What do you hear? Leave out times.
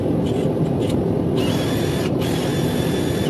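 Propane forge burner roaring steadily.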